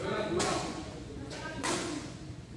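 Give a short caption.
Badminton rally in a large sports hall.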